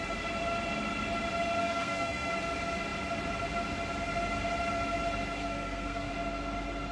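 Deutsche Bahn ICE high-speed electric train moving slowly past along the platform: a steady whine of several held tones over a low rumble.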